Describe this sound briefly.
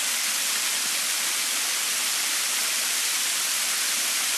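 A small creek waterfall: water spilling in thin streams over a rock ledge and splashing onto the rocks below. It makes a steady, unbroken hiss, bright and high, with no deep rumble.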